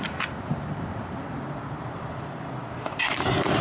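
Homemade waste-oil burner: a faint hiss with a few small clicks, then about three seconds in a sudden loud rushing whoosh as the freshly squirted oil catches and the flame flares up.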